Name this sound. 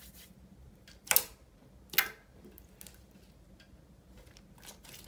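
slime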